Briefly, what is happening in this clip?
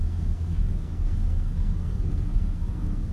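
BMW X5 xDrive50i driving slowly over an off-road course: a steady low rumble of engine and tyres.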